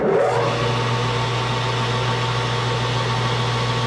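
Metal lathe switched on: the motor and spindle start abruptly, their whine rising in pitch over about the first second as they come up to speed. They then run steadily with a hum and a constant whine.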